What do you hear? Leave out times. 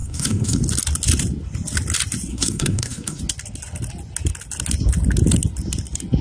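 Thin plastic of a cut plastic bottle crackling and clicking irregularly as it is squeezed and worked by hand, over a low rumble.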